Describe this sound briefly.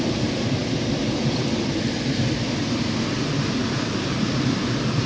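Shallow stream water running over gravel and stones, a steady rushing.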